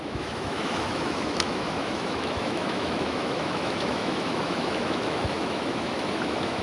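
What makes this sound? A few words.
river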